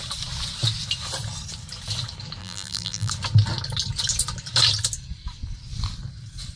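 Live fish and eels thrashing in shallow muddy water in a plastic bucket, with irregular splashes and sloshing and two louder splashes about three and a half and four and a half seconds in.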